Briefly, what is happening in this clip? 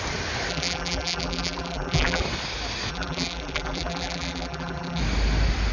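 Wind buffeting the microphone over steady outdoor noise.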